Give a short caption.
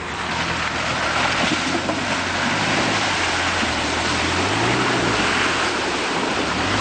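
Land Rover Discovery engine revving up and down again and again as it drives through deep mud, over a loud rush of spinning tyres and churned mud.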